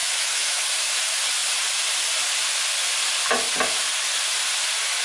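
Ground beef, pork and veal frying over onion in a stainless steel skillet: a steady sizzle, with the spatula scraping and knocking against the pan a couple of times, near the middle and near the end.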